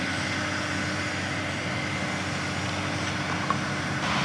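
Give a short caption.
John Deere 6150M tractor's diesel engine running steadily under load as it pulls a three-point sprayer, with its hum shifting slightly in pitch a couple of times and three brief clicks.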